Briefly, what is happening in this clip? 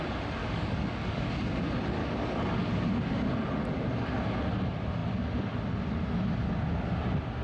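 Boeing 767-200 twin jet engines spooling up for takeoff.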